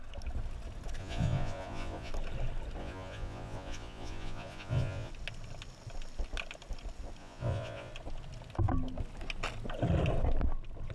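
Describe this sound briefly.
Underwater sound heard through a camera housing: water rushing and sloshing past as the diver swims.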